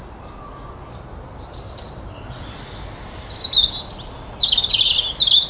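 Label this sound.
bird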